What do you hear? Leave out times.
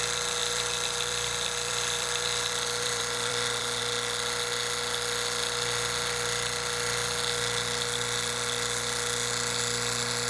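HVAC vacuum pump running steadily with a constant motor hum, pulling a deep vacuum of about 10 to 16 microns on freshly changed oil: the pump is healthy.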